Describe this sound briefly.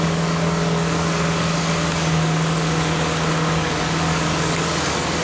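Elgin Pelican mechanical broom street sweeper working a wet street: a steady engine drone with a strong low hum, over a constant hiss.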